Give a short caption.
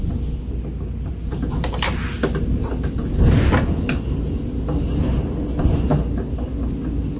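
Scattered small clicks and taps of a screwdriver and a screw being handled and driven into the casing of a sewing machine, with faint handling rustle in between.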